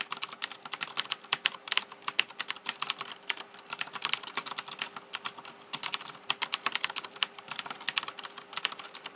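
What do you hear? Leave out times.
Fast, continuous typing on a Razer BlackWidow 2013 mechanical keyboard: rapid runs of key clacks broken by short pauses.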